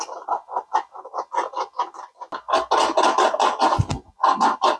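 Hand screwdriver driving machine screws through a caster wheel's metal mounting plate into a thin stainless steel panel: a quick, uneven run of clicks and scrapes, about five or six a second, growing louder about two and a half seconds in, with one dull knock late on.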